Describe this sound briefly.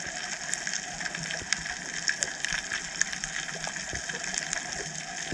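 Underwater ambience over a coral reef: a steady hiss with scattered sharp clicks and crackles throughout.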